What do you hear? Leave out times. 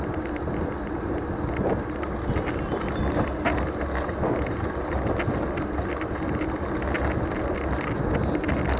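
Steady wind rush on the microphone with tyre and road noise from a moving bicycle, broken by a few light clicks.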